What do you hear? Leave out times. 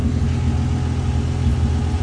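Turbocharged Toyota VVT-i engine in a Jeep Cherokee running with the hood open.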